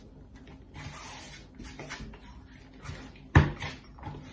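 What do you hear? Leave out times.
Yeast bread dough being kneaded by hand in a large bowl: soft rubbing and squishing of the dough.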